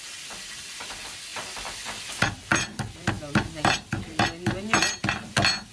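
Hammer pounding snake meat on a round wooden chopping block. A steady hiss comes first, then a quick run of knocks, about four a second, starting about two seconds in.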